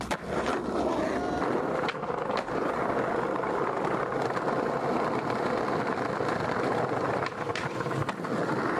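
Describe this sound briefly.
Skateboard wheels rolling steadily over rough concrete.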